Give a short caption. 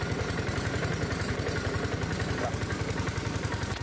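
Impact wrench hammering in a fast, steady rattle as it loosens the bolts holding the regulator on a Hitachi EX200 excavator's main hydraulic pump.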